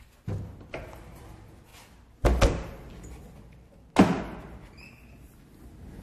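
Metal doors of a meal-delivery trolley being swung shut: a couple of light knocks, then two loud slams, one about two and a half seconds in and one just after four seconds.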